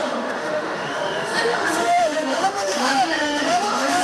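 Crowd chatter: many voices talking at once, none standing out, at a steady level.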